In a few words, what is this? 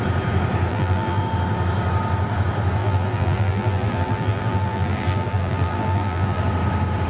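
diesel locomotive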